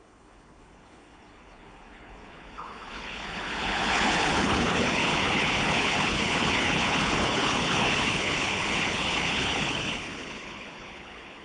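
N700-series Shinkansen bullet train passing through the station at speed without stopping: a rising rush of wheel and wind noise, loud and steady for about six seconds as the cars go by, then fading away.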